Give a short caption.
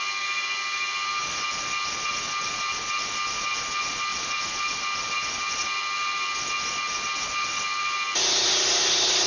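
KMG belt grinder running with a steady whine while a steel ball peen hammer head is ground against the moving belt, the grinding hiss rising and falling as the piece is pressed on and eased off.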